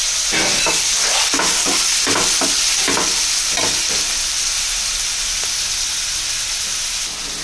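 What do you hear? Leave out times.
Marinated chicken frying with onion and tomato in hot oil in a nonstick pan, a steady sizzle.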